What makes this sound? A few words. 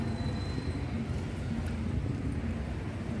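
traffic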